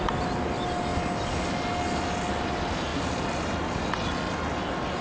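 Art-tech Cootaa RC flying boat passing overhead, its motor and propeller giving a steady thin whine over a hissing background; the whine shifts higher near the end.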